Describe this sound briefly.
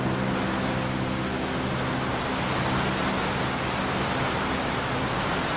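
Heavy rain beating on a roof, a steady hiss, with the last chord of an upright piano ringing on quietly underneath.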